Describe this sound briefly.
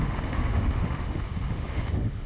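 Wind buffeting the microphone of an action camera on a mountain bike descending a loose gravel trail at speed, mixed with the rumble and rattle of the tyres over the stones.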